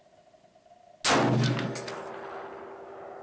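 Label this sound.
rifle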